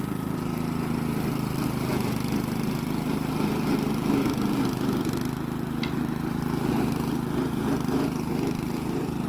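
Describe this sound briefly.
Eurosystem walk-behind flail mower running steadily while cutting grass: the engine's steady drone together with the noise of the flail rotor chopping vegetation.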